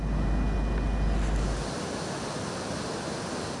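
Steady outdoor rushing noise with no voice. A heavy low rumble on the microphone fills the first two seconds, then drops away, leaving an even hiss.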